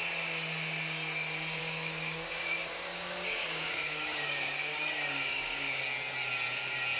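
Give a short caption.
Low rumble with scattered clicks and knocks.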